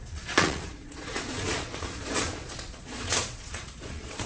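Thin plastic wrapping bag crinkling and rustling in irregular bursts as a football boot is pulled out of it.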